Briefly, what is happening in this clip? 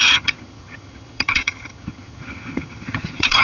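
Handling noise close to the camera: sharp clicks and scraping rubs as gear is moved about.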